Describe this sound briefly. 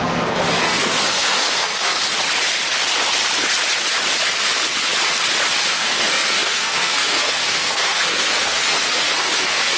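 A moving boat's bow wave rushing and splashing against the hull, with wind on the microphone.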